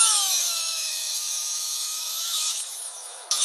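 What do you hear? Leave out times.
Chop saw cutting 3-inch 304 stainless steel exhaust tubing, a high metallic screech.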